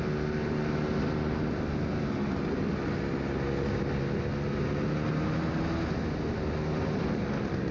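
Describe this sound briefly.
Pit bike engine under way.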